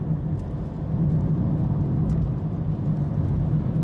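Aston Martin V12 heard from inside the cabin while cruising: a steady low engine drone with tyre and road noise, no change in revs.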